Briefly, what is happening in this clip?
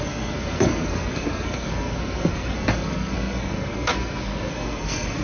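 Sample boards knocking and clacking against each other as hanging wood-look display panels are flipped through and a loose sample board is held up to them: a handful of sharp knocks.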